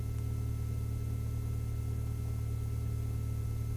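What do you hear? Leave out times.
Lycoming IO-360 four-cylinder fuel-injected engine of a 1967 Mooney M-20F idling during warm-up before the run-up, heard from the cockpit as a steady low drone with a faint steady whine.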